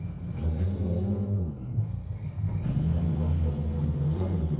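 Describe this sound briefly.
Multirotor drone's motors and propellers, heard from its onboard camera.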